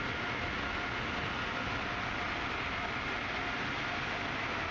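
Steady, loud mechanical roar of car wash machinery running, with faint held whines in it and no breaks.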